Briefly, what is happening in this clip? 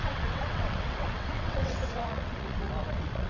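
Steady low rumble of street traffic and a city bus standing at the stop with its engine running, with indistinct voices over it.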